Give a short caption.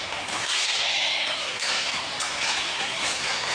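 Inline hockey warm-up: sticks slapping pucks, with repeated thuds and cracks of pucks striking the boards and goal, over the steady hiss of skate wheels rolling on the rink floor.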